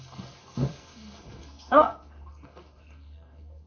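A woman says a short "oh" about halfway through, over a faint, low, steady hum, with a brief low sound about a second in.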